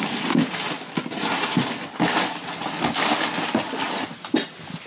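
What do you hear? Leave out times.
Baby African grey parrot chicks making short, scattered calls as they shift about on crinkling paper towels.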